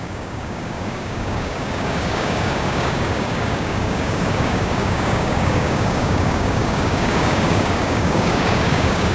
Lithuania, Anyksciai, at the dam
at the dam in river Sventoji